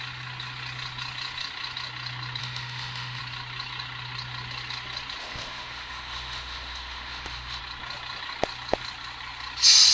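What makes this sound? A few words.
diesel railcar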